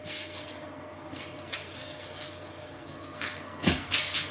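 Soft rustling of disposable gloves and baking paper as a ball of soft dough is handled, with a dull thump about four seconds in as the dough is set down on the floured paper.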